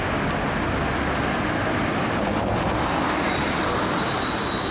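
Van Hool Exqui.City double-articulated electric trolleybus rolling slowly past in street traffic: a steady hum of tyre and road noise, swelling a little about two and a half seconds in, with a faint high steady whine in the second half.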